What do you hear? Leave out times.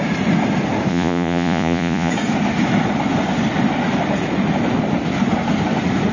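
Passenger train led by a GEU-40 diesel-electric locomotive passing at speed, its coaches running by close with a steady, loud rumble and rattle of wheels on the rails.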